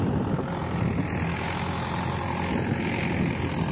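Mahindra farm tractor's diesel engine running steadily.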